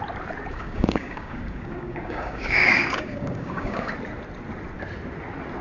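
Kayak paddling on still water in a rock gorge: a paddle blade splashes into the water about two and a half seconds in, over a faint steady lapping and sloshing. A single sharp knock about half a second in.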